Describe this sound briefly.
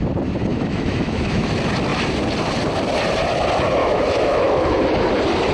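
BAE Hawk T1 jet trainers' Adour turbofan engines.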